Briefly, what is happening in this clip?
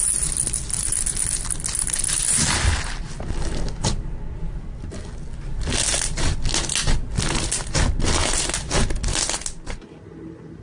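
Slime being pressed, slapped and squished by hand, a dense run of sticky crackles and clicks in several stretches.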